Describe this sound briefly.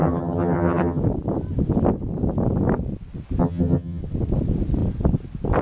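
Wind buffeting a handheld camera's microphone.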